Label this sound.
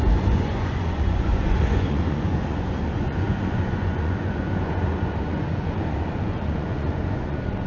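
city traffic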